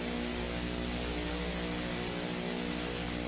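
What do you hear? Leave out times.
Steady electrical mains hum with an even hiss underneath, unchanging throughout.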